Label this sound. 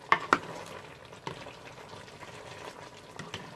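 stirring pan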